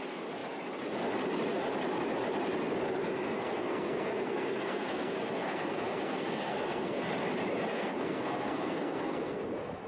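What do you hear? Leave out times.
A Class 66 diesel-electric locomotive.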